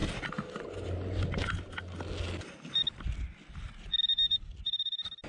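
A spade cutting and knocking into turf and soil, then a handheld pinpointer probe buzzing in three short high-pitched bursts as it closes on a buried lead musket ball.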